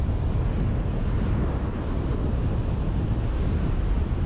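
Wind buffeting the microphone in a steady low rumble, over the hiss of ocean surf breaking on the beach.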